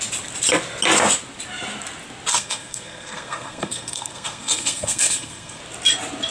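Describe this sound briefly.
Metal spoon clinking and scraping against ceramic plates during a meal, in sharp, irregular clinks.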